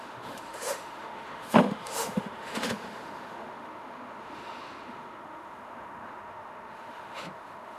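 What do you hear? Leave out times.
Scattered clicks and knocks over a steady outdoor hiss, with a few heavier thumps, one of them the hatchback's tailgate being shut, and light crunching steps on gravel around the car.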